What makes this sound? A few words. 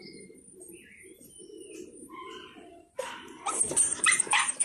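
dog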